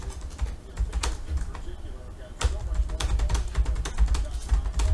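Typing on a computer keyboard: a run of short, irregular key clicks.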